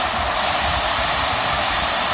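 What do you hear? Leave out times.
Creek water rushing over a shallow rocky riffle: a steady hiss of white water.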